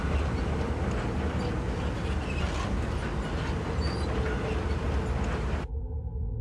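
Combine harvester at work: a steady mechanical rumble with a rush of noise over it. It cuts off abruptly about five and a half seconds in, leaving a low steady hum.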